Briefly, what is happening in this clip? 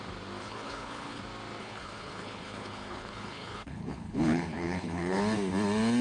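Honda CRF150R's single-cylinder four-stroke engine idling steadily, freshly filled with oil.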